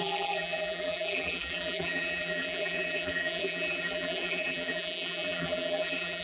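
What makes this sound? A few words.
train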